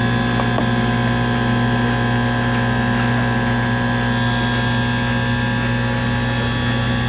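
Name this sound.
mains hum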